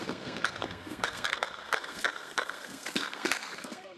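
Gunfire in a firefight: a sharp bang at the very start, then many irregular, overlapping shots.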